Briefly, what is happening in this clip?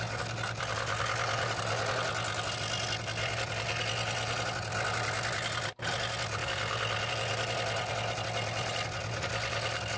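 Scroll saw running, its reciprocating blade cutting fretwork through thin, soft wood under a paper pattern, with a steady motor hum under the cutting noise.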